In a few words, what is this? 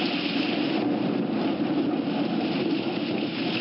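rain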